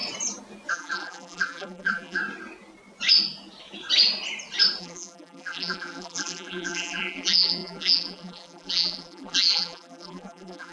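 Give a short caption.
Small birds chirping and twittering, many short high calls in quick, irregular runs.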